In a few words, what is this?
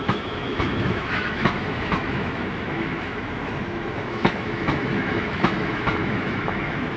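train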